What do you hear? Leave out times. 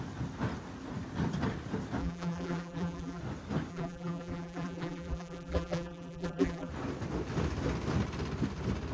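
Stone jaw crusher running: a continuous low rumble with rapid, irregular knocking and clatter as rock is crushed between its jaws.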